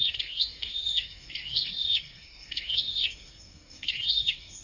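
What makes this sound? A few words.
songbird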